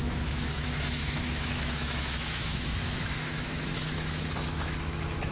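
Firefighting hose nozzle flowing, a steady hiss of water spray that eases off about five seconds in, over the steady hum of an engine running, the fire engine's pump.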